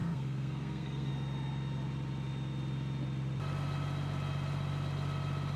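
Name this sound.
fire engine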